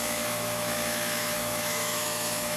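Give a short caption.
Bench buffer motor running with a steady hum while a carved wooden slingshot fork with a CA glue finish is held lightly to its spinning loose-leaf buffing wheel.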